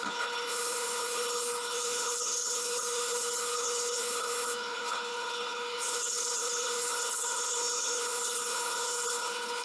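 Wood lathe motor running with a steady whine while an abrasive pad rubs against the spinning Alumilite resin pen blank, the sanding hiss coming in two long stretches. The sound cuts off suddenly at the end.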